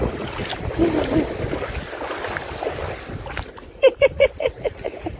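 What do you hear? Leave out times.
Steady wind noise on the microphone with beach surf behind it.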